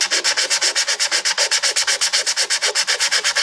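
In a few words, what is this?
sanding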